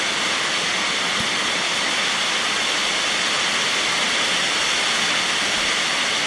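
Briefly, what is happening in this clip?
Steady, even hiss of background room tone with no other sound.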